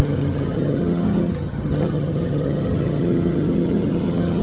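Yamaha R6 sportbike's inline-four engine accelerating under way. Its pitch climbs, drops sharply about one and a half seconds in as it shifts up a gear, then climbs slowly again.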